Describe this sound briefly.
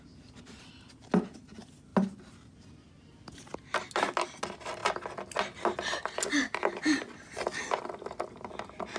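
Small plastic toy figures knocking on a hard tabletop as they are handled: a few separate sharp knocks.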